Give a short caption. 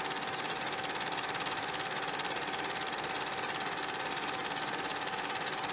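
Steady whirring noise with a constant mid-pitched hum.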